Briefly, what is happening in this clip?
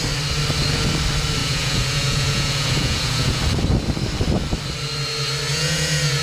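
Xtreem Fly Eye quadcopter's electric motors and propellers whining loudly, close to the onboard camera's microphone.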